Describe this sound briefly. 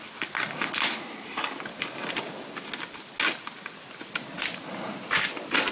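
Plastic packaging crinkling and rustling as a mailer is torn open and small plastic bags are handled.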